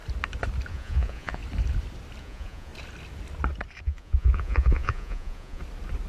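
Kayak paddling: irregular sharp knocks and splashes over a low wind rumble on the microphone, with the loudest knocks coming in a cluster about four seconds in.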